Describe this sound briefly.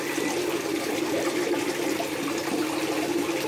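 Pond water trickling steadily, with light lapping and splashing around a hand held in the water.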